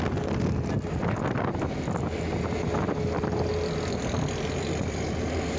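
Steady engine and road noise of a moving vehicle heard from inside it, with wind buffeting the microphone.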